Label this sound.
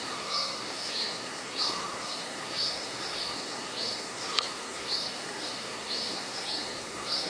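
bird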